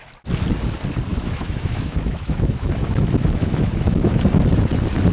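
Loud wind buffeting the microphone, with water rushing and spraying along the hull of a Hobie trimaran sailing fast through chop. It starts abruptly about half a second in, after a brief softer splash of water at the bow.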